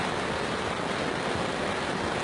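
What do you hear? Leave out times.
Heavy rain pouring down, steady and loud.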